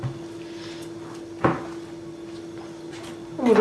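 Hand working a soft yeast dough in a glass bowl, with a small thump near the start and one sharp knock about one and a half seconds in.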